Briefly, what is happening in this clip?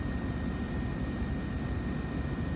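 Aircraft engine and airflow noise heard inside the cabin in flight: a loud, steady rumble with a thin, steady high whine over it.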